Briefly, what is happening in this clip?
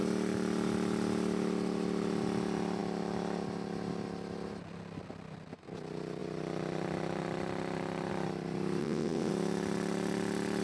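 Yamaha MT-07's parallel-twin engine running through an IXIL aftermarket exhaust. It holds a steady note.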